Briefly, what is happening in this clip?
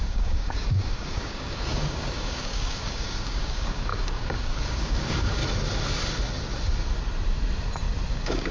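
Ocean waves surging and washing over a rocky shoreline, a steady rushing wash.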